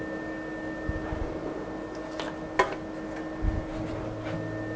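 6040 CNC router jogging slowly, its axis stepper motors giving a steady whine, with a few light clicks.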